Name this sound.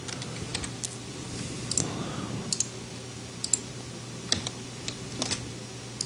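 computer mouse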